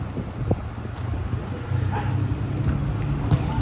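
Outdoor ambience of a football pitch: a steady low rumble of road traffic and wind on the microphone, with a couple of sharp thuds of the ball being kicked and a faint shout about two seconds in.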